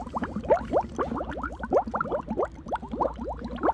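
A person gulping down a glass of orange juice close to the microphone: loud, rapid gurgling swallows, about six or seven a second, stopping just before the end.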